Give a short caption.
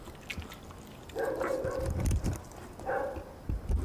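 A German shepherd–pit bull mix chewing and crunching raw meat and bone from a stainless steel bowl.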